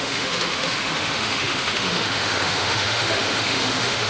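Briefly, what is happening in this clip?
Steady background noise of a busy exhibition hall: an even hum with faint, indistinct chatter from people nearby.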